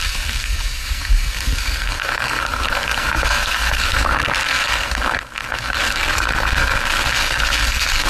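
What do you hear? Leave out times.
Waterfall spray pelting the camera like heavy rain, over the steady rush of the falling water, with crackling from drops striking the microphone. The sound cuts out for a moment a few times.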